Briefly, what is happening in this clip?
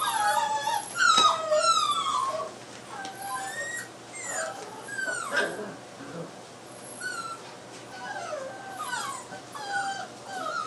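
Nova Scotia duck tolling retriever puppy whining: a long run of high, wavering whines that slide up and down in pitch.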